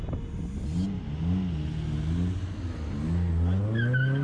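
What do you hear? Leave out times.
A car engine accelerating on the road.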